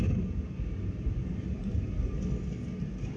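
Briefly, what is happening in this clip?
Airbus airliner cabin noise heard at a window seat beside the engine: a steady low rumble of engine and airflow during the descent to land.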